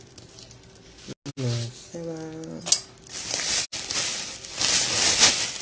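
A plastic bag rustling and crinkling as it is handled, loudest near the end, with a short stretch of a pitched voice, held tones without words, about one and a half seconds in.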